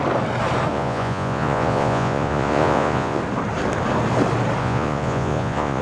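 Wind and choppy sea water rushing and splashing around racing Yngling keelboats, rising and falling in surges, with wind buffeting the microphone.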